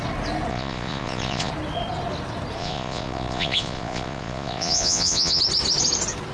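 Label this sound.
sparrow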